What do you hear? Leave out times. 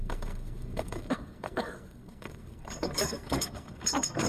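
Scattered footsteps and knocks.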